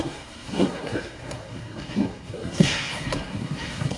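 Cardboard boxes being moved and opened: a few scattered thumps, the loudest right at the start and another about three seconds in, over faint background chatter.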